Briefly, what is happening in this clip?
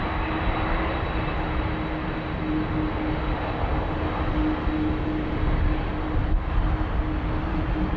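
Boeing 747 jet engines running at taxi power.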